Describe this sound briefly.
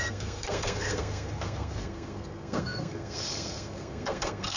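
Supermarket checkout till at work.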